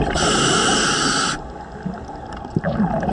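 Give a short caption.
Scuba diver breathing underwater through a regulator.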